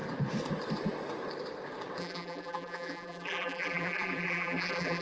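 A table tennis ball bounced repeatedly before a serve: about six light, evenly spaced clicks, roughly three a second, in the second half. It opens with one sharp click and a few soft low thumps.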